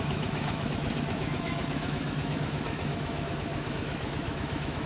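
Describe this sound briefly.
An engine idling with a steady low hum.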